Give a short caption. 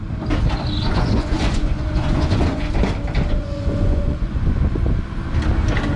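Komatsu PC220 LC tracked excavator working: its diesel engine runs steadily under load.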